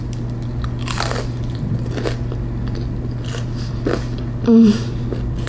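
Close-up mouth sounds of biting and chewing a slice of pizza: soft crunches and wet clicks. About three-quarters of the way through comes one short, louder hum from the eater's voice.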